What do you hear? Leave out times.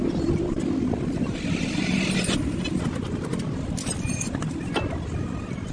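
Steady low vehicle rumble, with a few short sharp clicks of metal brake parts and the wheel being handled.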